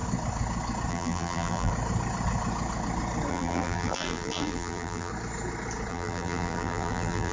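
Steady low rumble of an idling vehicle engine, with a brief sharp sound about three and a half seconds in.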